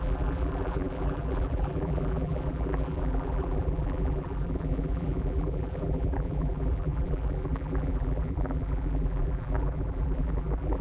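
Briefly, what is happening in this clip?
A car driving through city streets: a steady rumble of road and traffic noise, with wind rumbling on the microphone.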